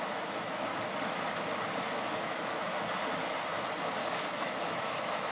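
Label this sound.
elephants wading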